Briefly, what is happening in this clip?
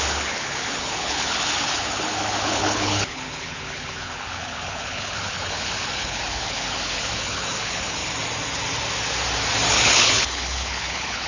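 Cars passing on a wet road, tyre hiss on the rain-soaked pavement swelling and fading with each pass, over steady traffic noise.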